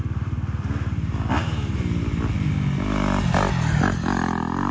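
Yamaha YZ250F motocross bike's 250 cc four-stroke single-cylinder engine, pulling at low revs and then revving higher as the bike rides up and passes close by, loudest about four seconds in.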